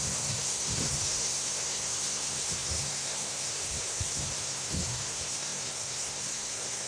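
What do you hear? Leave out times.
A waterfall pouring over a rock ledge into a plunge pool.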